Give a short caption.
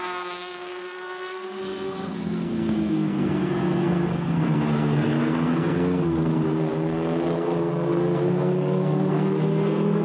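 Historic racing car engines passing one after another, their notes rising and falling with gear changes.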